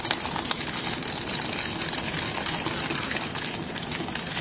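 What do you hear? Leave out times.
Paper flower petals crinkling and rustling as they are handled, pressed and cupped by hand.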